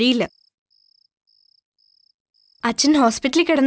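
A woman speaking, breaking off about half a second in, then a gap of near silence with only a very faint high chirp pulsing evenly about three times a second, before a woman's speech resumes near the end.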